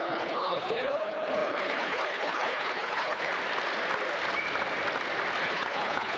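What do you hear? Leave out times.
Spectators clapping and cheering.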